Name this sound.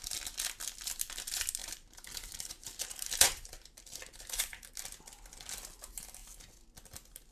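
card pack wrapper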